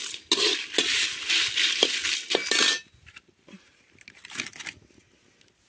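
A metal spatula scraping and clinking against a kadhai as dried red chillies are roasted in it. The stirring stops about two and a half seconds in, leaving only a few faint clicks.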